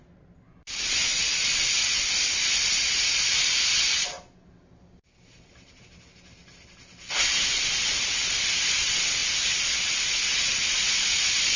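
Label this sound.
pressure cooker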